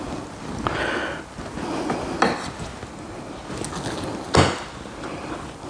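Kitchen knife knocking against a wooden chopping board while trimming raw chicken breast, with soft handling noises between. Three knocks, the loudest and sharpest just under four and a half seconds in.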